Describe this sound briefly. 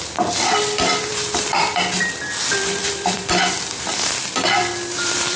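Steel spatula stirring and scraping grated bottle gourd frying in ghee in a non-stick pan: soft sizzling with irregular clicks and scrapes of the spatula against the pan. The gourd is being sautéed until it turns light brown.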